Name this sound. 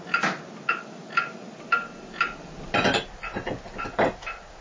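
wall clock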